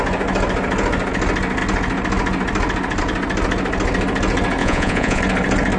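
Massey Ferguson 1035 DI tractor's three-cylinder diesel engine running steadily, heard up close with a fast, even clatter.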